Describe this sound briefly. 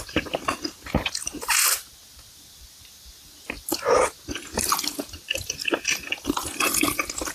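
A person chewing and crunching food: dense runs of crisp bites and chewing clicks, broken by two short pauses.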